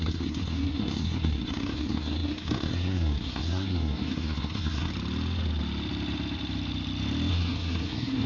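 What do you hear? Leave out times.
Triumph flat-track motorcycle engine running at idle, a steady low note with the revs lifting a little now and then.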